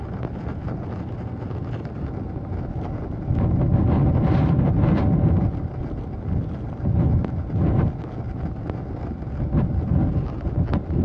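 Boeing 777-300ER cabin noise heard from a window seat as the airliner rolls on the ground: a steady hum from its GE90 engines over a low rumble from the airframe and wheels. It grows louder about three seconds in and swells again a few times.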